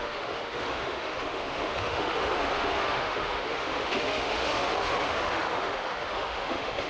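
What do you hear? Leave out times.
Sea waves breaking and washing over shoreline rocks.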